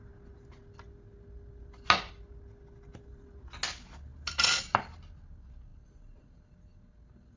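A steel ruler and pencil being handled on a wooden frame: a sharp clack about one and a half seconds in, then a metallic clatter and scrape around three and a half to four and a half seconds in as the ruler is moved.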